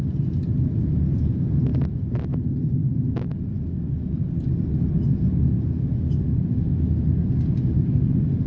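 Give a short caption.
Steady low rumble inside an Airbus A330-300 cabin in flight on approach: engine and airflow noise heard from a window seat over the wing.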